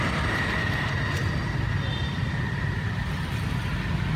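Steady low rumble of road traffic, with a thin steady high tone running over it that fades out about four seconds in.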